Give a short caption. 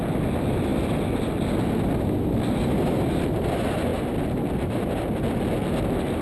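Wind rushing over a GoPro's microphone on a paraglider in flight.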